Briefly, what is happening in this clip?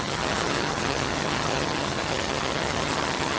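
Small ocean waves breaking and washing up a sandy beach: a steady rush of surf that swells louder a few times as waves come in.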